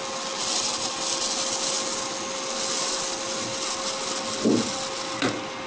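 A thin film of water boiling and sizzling on a plate heated by a flat induction coil, with a faint steady hum under it. The sizzle fades near the end, and a sharp click follows.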